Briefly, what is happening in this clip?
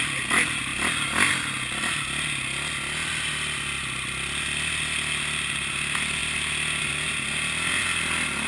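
KTM 450 dirt bike's single-cylinder four-stroke engine, revving up and easing off again and again as the bike is ridden over a rough dirt track.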